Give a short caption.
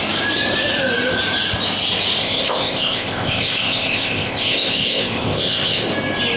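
Pigeons cooing, with a few short higher chirps over a steady background noise.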